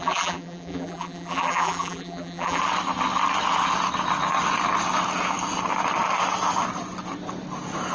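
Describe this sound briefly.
Plastic toy excavator pushed by hand across a hard floor.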